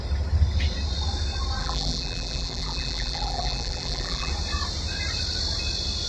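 Steady high-pitched insect drone that comes in about a second in and holds, over a low rumble.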